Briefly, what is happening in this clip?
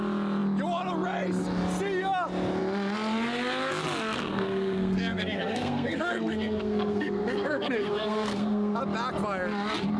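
Sports car engines revving hard again and again.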